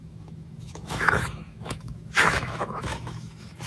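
Pages of a paperback picture book being turned and handled: two short paper rustles, about a second in and again about two and a half seconds in, with a few soft clicks.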